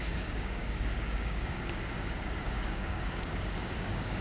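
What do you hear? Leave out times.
Traffic on a wet city street: car tyres hissing on the wet road over a steady low rumble, with a few faint ticks.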